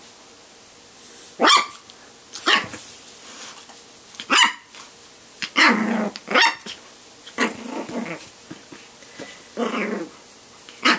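Shih Tzu puppy barking at its own reflection in a mirror: about five short, sharp, high yaps, with low growls in between.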